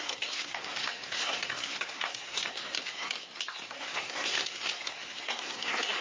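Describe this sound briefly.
Small hail and rain pelting wooden deck boards: a dense, steady clatter of countless tiny impacts.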